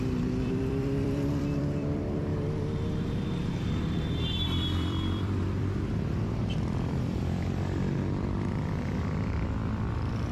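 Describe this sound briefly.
A large group of motorcycles riding past, their engines running together in a steady rumble.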